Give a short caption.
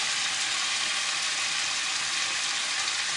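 Pork pieces sizzling in a hot oiled wok, stirred with a wooden spatula that knocks and scrapes against the pan.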